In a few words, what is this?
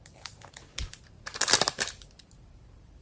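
plastic bag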